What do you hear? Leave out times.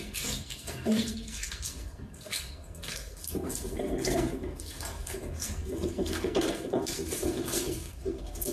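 Boiled eggshells being cracked and picked off by hand: a continual run of small, irregular crackles and clicks.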